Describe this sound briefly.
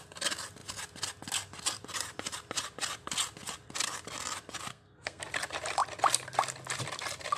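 A utensil beating egg-tart custard filling (eggs, sugar, milk, custard powder and hot water) in a bowl: rhythmic clicking against the bowl with liquid sloshing.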